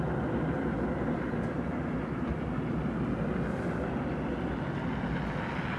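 Steady road traffic noise: an even rumble with no distinct events.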